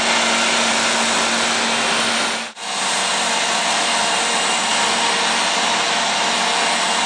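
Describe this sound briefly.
A few light handling clicks.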